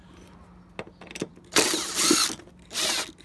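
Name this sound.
angle grinder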